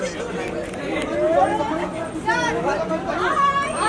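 Chatter of several people talking over one another in a crowd, with a louder voice rising near the end.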